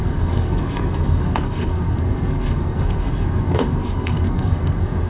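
Trading cards being leafed through in the hands: faint sliding and rustling of card against card, with a couple of sharp card snaps, the loudest about two-thirds in, over a steady low hum.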